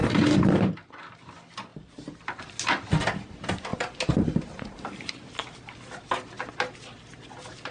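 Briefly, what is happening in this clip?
Scattered clicks, knocks and scrapes of metal parts being handled as a replacement Dell 200 W power supply is fitted into a Dell Optiplex small-form-factor desktop's steel chassis and its cables are pressed into place.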